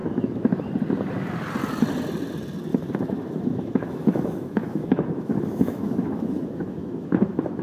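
Fireworks display heard from several miles away: a rapid, uneven stream of dull booms and pops, with a hissing rush about two seconds in.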